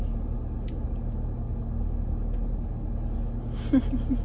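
Steady low rumble of a car idling, heard from inside the cabin, with two faint clicks early on and a brief voice sound about four seconds in.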